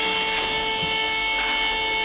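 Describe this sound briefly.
A machine running with a steady, even hum made of several fixed pitches.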